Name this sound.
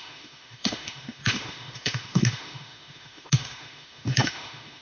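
computer keyboard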